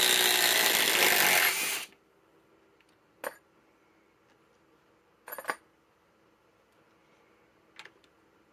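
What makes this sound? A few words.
impact driver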